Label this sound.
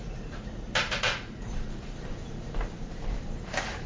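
water pouring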